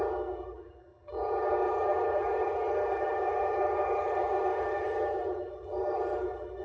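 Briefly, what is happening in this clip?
Diesel freight locomotive's air horn sounding a chord in long blasts, with a short blast just before the last long one, the pattern blown for a grade crossing.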